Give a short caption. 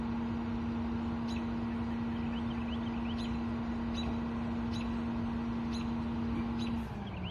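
Rear-loader garbage truck running with a steady, high-pitched hum from its engine and packer hydraulics, held at one pitch.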